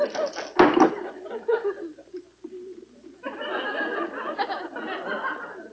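Studio audience laughing, a dense burst of laughter in the second half. A single sharp thump comes about half a second in.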